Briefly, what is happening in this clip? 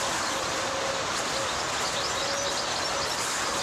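Steady outdoor background hiss with faint, scattered high bird chirps and a few soft short tones.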